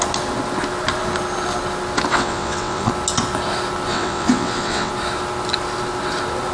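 Sharp plastic clicks and taps as an action camera's waterproof housing and a helmet chin-mount are handled and fitted together, scattered irregularly, the sharpest about four and a half seconds in. A faint steady hum runs underneath.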